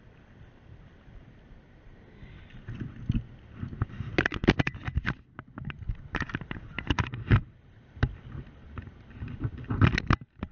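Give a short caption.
Water splashing and sloshing in a river.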